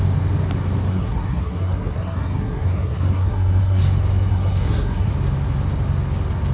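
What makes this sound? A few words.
car interior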